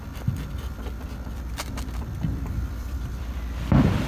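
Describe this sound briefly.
Crisp wood-fired pizza crust crackling as a knife cuts through it: a few sharp pops.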